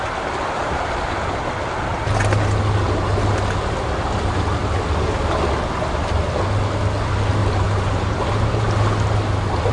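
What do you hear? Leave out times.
Floodwater of a river in spate rushing fast under a bridge, a steady loud rushing, with a low steady hum beneath it for much of the time.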